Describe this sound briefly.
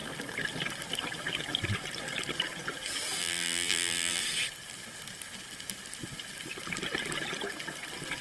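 Scuba diver breathing underwater through a regulator: three long bursts of exhaust bubbles, with a short hiss after the first and the last.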